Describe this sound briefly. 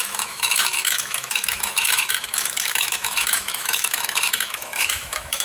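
Hollow plastic balls clicking and rattling as they roll along plastic marble-run tracks, spin around a funnel and are carried up clear spiral-screw elevator towers. The clatter is dense and irregular, made of many small overlapping clicks.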